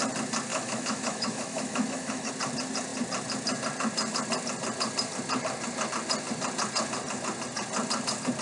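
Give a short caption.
Cumulative compound DC motor running with no load at about 1,750 RPM on 120 volts: a steady hum with a fast, even ticking running through it.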